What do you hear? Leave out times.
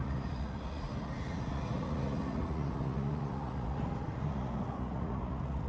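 Steady low rumble of vehicle noise heard inside a car's cabin.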